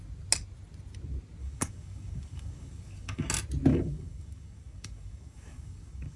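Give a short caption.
Small LEGO plastic pieces being pulled apart and handled: scattered sharp plastic clicks.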